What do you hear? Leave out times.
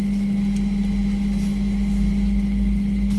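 Cabin noise of a Boeing 737-800 airliner taxiing: a steady engine and air-conditioning hum.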